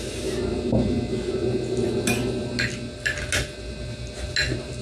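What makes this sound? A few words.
cutlery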